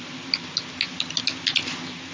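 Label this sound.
computer keyboard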